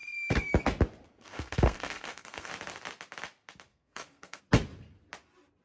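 Garden fireworks going off. A high whistle, falling slightly in pitch, fades out about a second in amid sharp bangs. Then comes a dense spell of crackling stars, then scattered single bangs.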